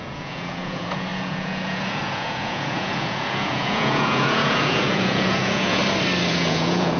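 Toyota Land Cruiser Prado's 4.0-litre V6 petrol engine working under throttle as the SUV slides across soft sand. It gets louder from about three and a half seconds in, with a rushing hiss of spinning tyres and thrown sand.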